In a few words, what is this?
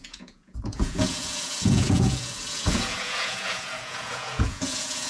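faucet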